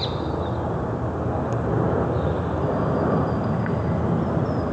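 Steady low outdoor background rumble of distant city traffic, with a short high bird chirp right at the start and faint thin high whistles later on.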